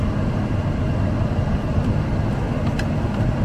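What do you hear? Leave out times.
A car's engine running steadily at idle, heard from inside the cabin, with a few faint light clicks.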